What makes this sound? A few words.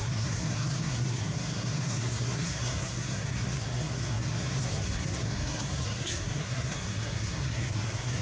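vehicle engine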